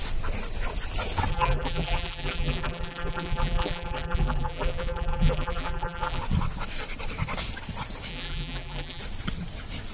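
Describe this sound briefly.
Dogs panting hard while playing with and mouthing a soccer ball, with scattered short knocks and rustles.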